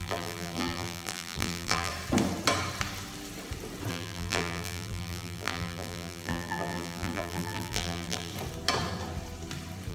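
Onions sizzling in butter in a stainless steel frying pan, stirred with a wooden spatula that scrapes and knocks against the pan again and again.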